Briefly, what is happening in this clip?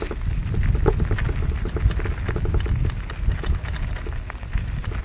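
Mountain bike rolling over a loose gravel road: tyres crunching on stones with many small irregular clicks and rattles from the bike, over a steady low rumble of wind on the microphone.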